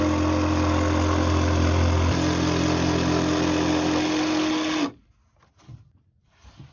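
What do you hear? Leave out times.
Cordless jigsaw cutting through a polystyrene radiant-floor insulation panel, making pipe holes.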